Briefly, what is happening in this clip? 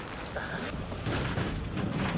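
Mini jet boat with a 1053cc Yamaha four-stroke running hard, heard on board as a heavy rumble under wind buffeting and splashing spray, with repeated sharp knocks and hits against the hull.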